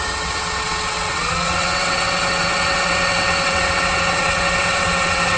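Cordless Milwaukee drill running steadily as it bores a hole through the side of a pressurized whipped cream can to depressurize it. The motor whine steps up in pitch about a second in, holds, then cuts off near the end.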